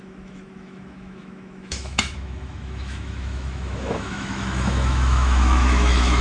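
A socket wrench tightens a steel nut on an outboard motor mount, giving a few sharp metal clicks; the first and loudest comes about one and a half seconds in. From that point a low steady rumble swells in and grows loud, the loudest sound here.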